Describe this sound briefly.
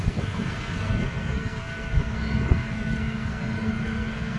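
Flatbed tow truck's engine running steadily with a constant low hum, powering the tilted bed and winch while a car is loaded onto it.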